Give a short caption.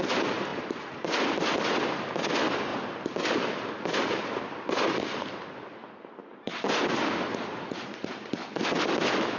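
Fireworks display.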